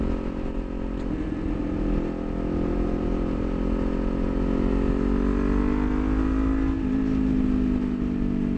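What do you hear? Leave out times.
Kawasaki Ninja 400 parallel-twin engine, on its stock exhaust, accelerating hard with rising pitch.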